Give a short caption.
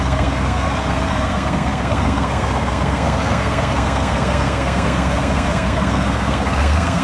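Kubota DC-108X combine harvester's diesel engine running steadily.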